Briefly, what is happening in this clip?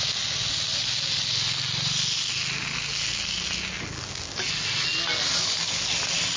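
A whole squirrel sizzling steadily in oil on a black iron griddle, with a few clicks and scrapes of a metal spatula against the griddle as it is pressed and turned.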